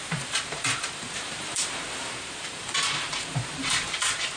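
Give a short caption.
Scattered light taps and clicks, about nine at irregular intervals, as a British Shorthair kitten pounces on a tabletop and a wand toy's dangling toy mouse knocks against it.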